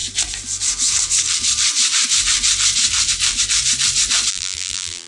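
Stiff-bristled hand brush scrubbing degreaser over the cast iron frame of a John Heine 182A fly press, in rapid back-and-forth strokes several a second, stopping about four and a half seconds in.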